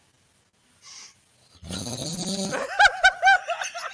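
A man's laughter, starting loudly about two seconds in after a quiet stretch and turning into a run of high-pitched, quickly repeated squeals.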